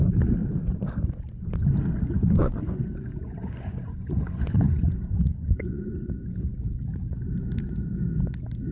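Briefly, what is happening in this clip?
Water sloshing and splashing around a phone held at the surface.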